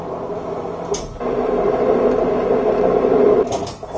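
Metal lathe running while cutting a thread on an aluminium part: a steady machine hum with held tones, two short sharp clicks, and a brief dip in the hum near the end as the spindle is stopped.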